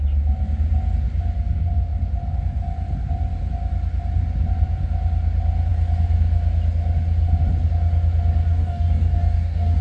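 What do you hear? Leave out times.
Level-crossing warning bell ringing in evenly repeated dings over the low rumble of a diesel-electric locomotive's engine.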